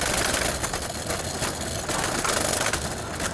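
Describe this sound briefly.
City street traffic ambience: a steady hum of vehicles.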